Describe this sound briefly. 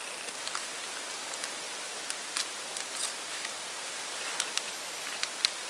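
Small wood fire crackling faintly.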